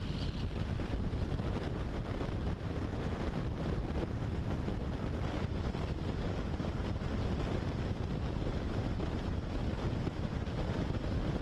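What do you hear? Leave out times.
Steady rush of wind on the microphone of a motorcycle at motorway speed, with the drone of a Yamaha FJR1300AE's inline-four engine beneath it.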